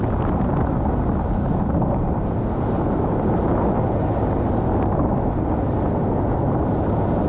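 Steady wind rumble buffeting the microphone on a boat out at sea, mixed with the low running of the boat and water noise.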